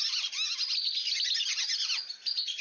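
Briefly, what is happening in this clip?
Lure recording of a flock of whistling ducks (belibis) calling: a dense, continuous chatter of many short, high whistles, with a few brief dropouts.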